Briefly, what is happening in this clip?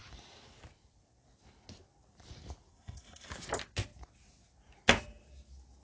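Handling noise from crocheting: rustling and soft knocks as the yarn and the work are moved.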